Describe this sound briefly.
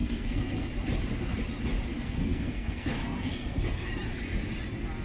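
Indian Railways electric local train running past, its wheels rumbling steadily on the rails with scattered clicks.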